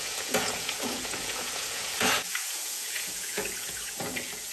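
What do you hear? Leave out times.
Chicken pieces sizzling and bubbling in a deep fryer's hot oil, with metal tongs clicking against the wire mesh basket as they are moved around.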